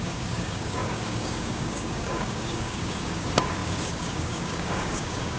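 Many faint, short, high chirps, the begging of Nuttall's woodpecker nestlings inside the nest cavity as an adult feeds them, over a steady low rumble. A single sharp tap comes about three and a half seconds in.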